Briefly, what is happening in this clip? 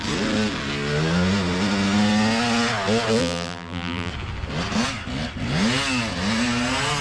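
Several youth dirt bike engines revving and passing one after another, their pitch rising and falling again and again, with voices mixed in.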